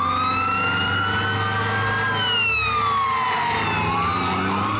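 Fire engine siren wailing, rising in pitch over about two seconds, falling, then rising again near the end, with a second siren tone crossing it, over the low rumble of the truck's engine.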